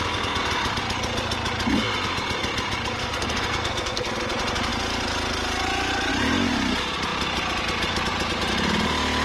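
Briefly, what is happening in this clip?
Vehicle engine running with a rapid, even firing pulse, its speed rising and falling a few times.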